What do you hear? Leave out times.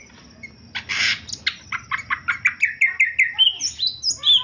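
Caged green leafbird (cucak ijo) singing loudly: rapid chattering runs of repeated notes, trills and falling whistled phrases, in bursts with short pauses between them.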